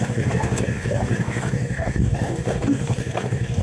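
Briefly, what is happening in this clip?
Choppy water lapping and slapping against the hull of a small wooden boat, over a steady low rumble, with a few faint knocks.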